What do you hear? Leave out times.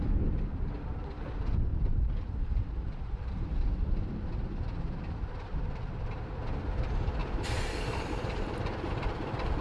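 A Class 25 diesel locomotive's Sulzer six-cylinder engine running as the locomotive shunts.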